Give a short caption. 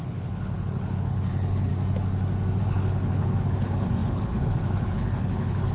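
Steady in-cabin drone of a Chevrolet Camaro ZL1 cruising at about 58 mph on a wet highway: a low, even hum from the supercharged V8 and drivetrain under a haze of tyre and road noise.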